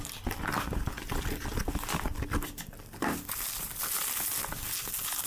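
Packing tape being pulled off a cardboard box, with rustling and scraping of the cardboard. From about four seconds in, bubble wrap crinkles and crackles as the package inside is unwrapped.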